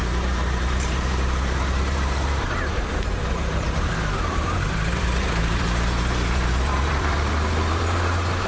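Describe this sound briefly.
Honda Gold Wing GL1500 flat-six engine running while riding in town traffic.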